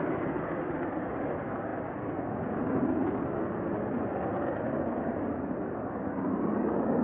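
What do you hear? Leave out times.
Jet noise of a Lockheed Martin F-35A Lightning II: a deep, steady rumble as it climbs away after a non-afterburner takeoff.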